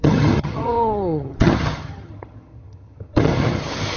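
Consumer firework aerial shells bursting: three sharp bangs about a second and a half apart, each trailing off over about a second. Twice a long call falls in pitch just after a bang.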